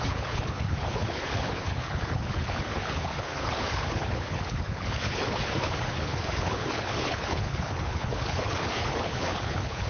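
Small wind-driven lake waves breaking and washing up a sandy shore, surging every few seconds. Strong wind hits the microphone as a steady low rumble under the water.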